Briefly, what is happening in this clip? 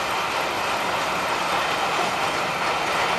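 Steam-hauled Pullman coaches rolling past on the rails.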